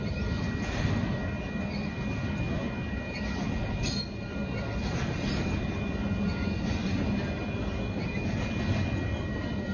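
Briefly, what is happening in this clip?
Union Pacific intermodal freight train rolling past, its double-stack container cars making a steady, loud noise of wheels on rails, with thin high-pitched tones coming and going over it.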